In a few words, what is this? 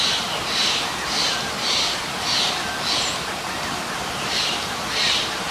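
footsteps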